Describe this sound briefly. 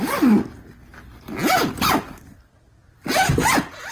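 Budgerigar mimicking a zipper.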